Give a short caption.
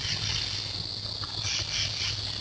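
Night insect chorus of crickets.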